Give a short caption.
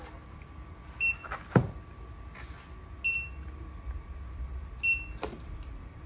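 Handheld barcode scanner giving about six short, high beeps as it reads the packages of Hamstick mobile antennas, with a few knocks of the packages being handled on the counter between beeps.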